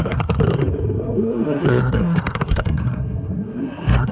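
BMW M4's twin-turbo straight-six engine revved hard twice, each rev climbing quickly and cut off with a string of exhaust crackles and pops; more crackling comes from the rev just before, right at the start.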